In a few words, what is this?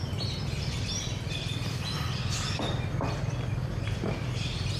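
birds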